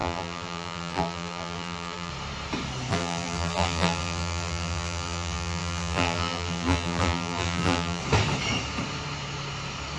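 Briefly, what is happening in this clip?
International garbage truck's MaxxForce diesel engine idling steadily while a trash cart is dumped into the Labrie Expert side-loader.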